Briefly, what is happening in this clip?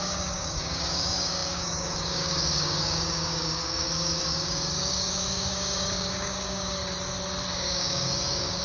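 Small toy quadcopter's motors and propellers in flight: a steady high buzzing whine whose pitch wavers up and down as the drone manoeuvres.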